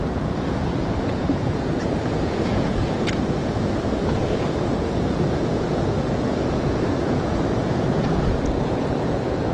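River rapids rushing steadily, an even, unbroken water noise, with one faint click about three seconds in.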